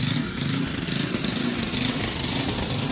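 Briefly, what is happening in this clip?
Motor vehicle running while on the move: a steady engine drone with wind and road noise.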